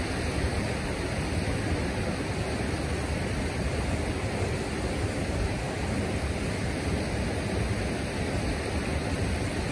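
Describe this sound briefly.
Steady rush of a fast mountain river flowing over rocks.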